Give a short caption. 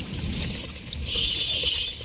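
Water sloshing as hands squeeze soaked tamarind in a bowl of water to draw out the pulp for the curry's sour base, over a low steady rumble.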